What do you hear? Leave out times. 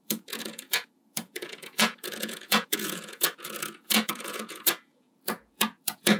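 Small magnetic balls clicking sharply and irregularly as they snap together one by one, with a few stretches of softer rattling between the clicks.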